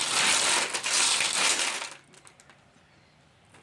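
Sun-dried clam shells clattering and grating against each other and the aluminium pot as a gloved hand mixes them, stopping abruptly about two seconds in. A few light clicks of shells follow.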